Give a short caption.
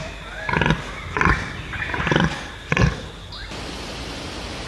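Babirusa grunting.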